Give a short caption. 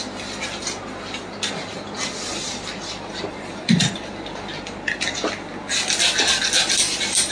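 Hair-cutting scissors snipping hair.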